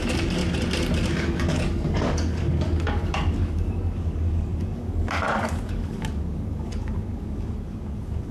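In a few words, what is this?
sewing machine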